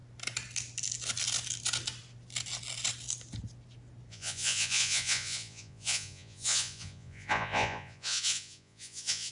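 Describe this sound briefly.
Kitchen knife paring and slicing raw green mangoes: irregular crisp scraping and cutting strokes through the firm flesh, some in quick runs of several strokes and others spaced apart.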